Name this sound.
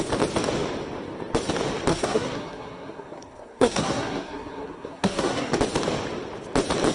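fireworks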